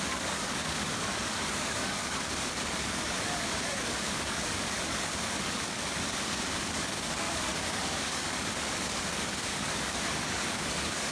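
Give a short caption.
Waterfall rushing steadily over rock ledges into a pool, a constant loud hiss of falling water.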